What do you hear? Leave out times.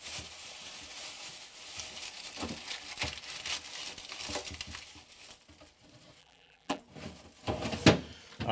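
Scattered knocks and thuds with plastic crinkling as vegetables are fetched from a refrigerator.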